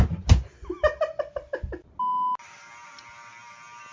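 A little girl's short, broken startled cries with a few knocks, then a short steady beep about two seconds in, followed by a steady buzzing hum.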